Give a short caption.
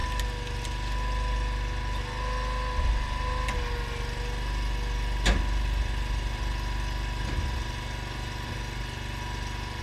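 Honda GX690 V-twin engine running steadily, driving a homemade hydraulic log splitter, with a steady whine that shifts slightly in pitch at times. Logs crack as they split and knock against the steel.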